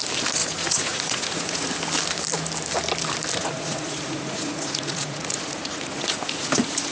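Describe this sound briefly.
Newborn rough collie puppies suckling at their mother, making many small wet clicking and smacking sounds.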